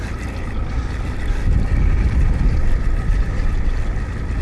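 Wind rumbling on the microphone, strongest through the middle, over a faint steady whine.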